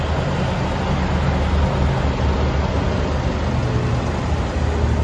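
Heavy-haul truck pulling a low-loader, its engine and tyres making a steady low rumble with road noise.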